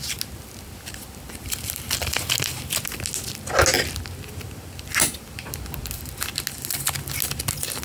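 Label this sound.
plastic bag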